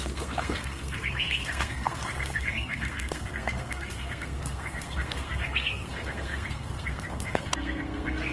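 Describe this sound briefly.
Birds calling with short repeated chirps over a steady low background rumble.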